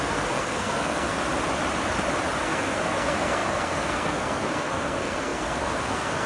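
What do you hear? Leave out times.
Creek water rushing steadily over rocks and shallow rapids.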